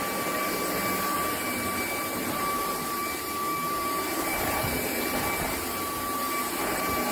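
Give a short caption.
Hoover ONEPWR Evolve Pet Elite cordless upright vacuum cleaner running with a steady whine as it is pushed over a rug and a wooden floor.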